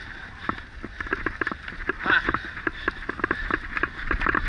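Mountain bike rattling and clattering over a bumpy forest trail: quick, irregular clicks and knocks, several a second, coming thicker toward the end.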